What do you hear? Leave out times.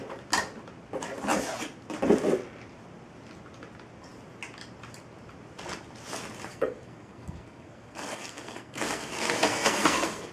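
Handling noise: short rustles and light knocks as LED emergency light units, their cords and plastic packaging are picked up and set down on carpet.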